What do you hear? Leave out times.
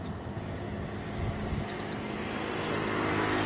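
Motor vehicles passing by on a road one after another, about four passes, each one swelling up and fading away.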